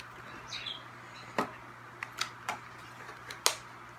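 Packaging being handled and pried at while a nail polish bottle is worked out of it: about five scattered sharp clicks and taps, with one brief faint high chirp about a second in.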